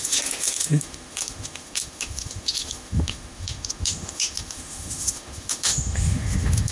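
Small clicks and rattles of AA batteries being handled and snapped into a plastic battery holder, with a short scraping rustle near the end.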